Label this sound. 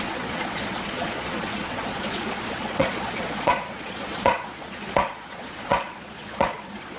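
bamboo strikes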